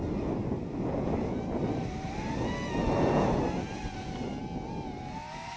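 Whine of a 130 mm Lantian quadcopter's 1306 brushless motors and propellers, its pitch gliding up and down with throttle and peaking a little past the middle, over a heavy rumble of wind on the microphone.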